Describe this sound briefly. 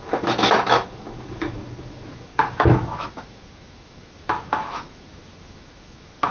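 A spoon scraping and knocking against a stainless steel roasting tray while basting, scooping pan juices over a roast.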